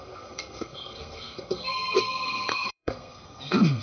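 Stainless steel bowl ringing with a clear metallic tone of several fixed pitches for about a second after a light knock, cut off suddenly; soft metal handling clinks before it.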